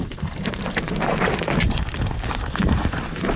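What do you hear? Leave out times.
Footsteps scuffing and crunching quickly and unevenly down a steep, dry dirt and stony trail.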